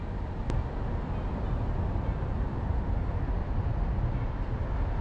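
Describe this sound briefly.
A car driving along a paved road: a steady low rumble of tyres and engine, heard from inside the cabin.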